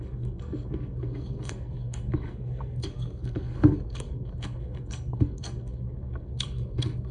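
A person chewing and eating close to the microphone: irregular small mouth clicks and crunches, with one sharper click about three and a half seconds in.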